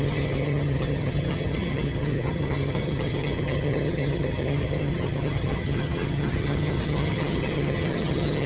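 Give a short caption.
Freight train's cars rolling past, loud and steady, their wheels clicking and clattering over the rails.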